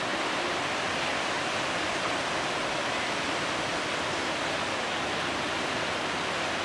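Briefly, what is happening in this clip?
Steady rushing of whitewater rapids, an even roar of churning river water.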